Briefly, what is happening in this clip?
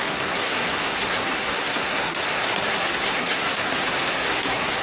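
Crumpled brown packing paper kept in motion by 43 prepared DC motors, making a dense, steady crackling rustle with many small crinkles and a few louder ones scattered throughout.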